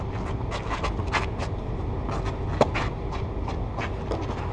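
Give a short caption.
Tennis balls struck by rackets in a rally on a clay court: sharp pocks.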